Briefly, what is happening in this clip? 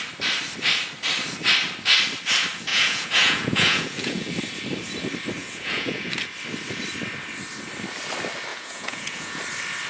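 Steam locomotive working a loaded coal train.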